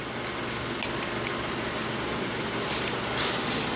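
A metal spoon clinks sharply once against a ceramic plate about a second in, with a few fainter taps and scrapes while it scoops fruit, over a steady room hum.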